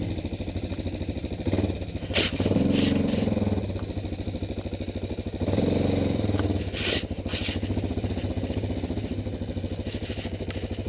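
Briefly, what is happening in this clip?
Quad bike (ATV) engine running steadily as it is ridden over rough ground, with occasional knocks and rattles from bumps.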